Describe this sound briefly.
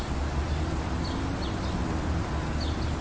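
Sparrows chirping.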